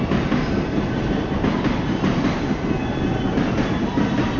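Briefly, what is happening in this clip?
A train running along the track close by: a steady heavy rumble with the wheels clicking over rail joints.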